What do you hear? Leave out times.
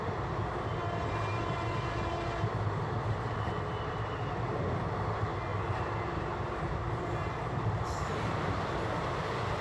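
Indian Railways WAP-4 electric locomotive's horn sounding four blasts, heard from inside a coach of the train it is hauling.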